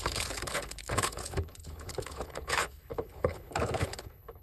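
Hands handling trading cards, foil pack wrappers and a clear plastic box tray: an irregular run of small clicks, taps and rustles.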